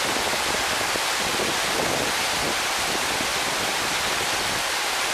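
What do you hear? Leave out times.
Japanese garden waterfall: water falling and splashing in a steady rushing hiss.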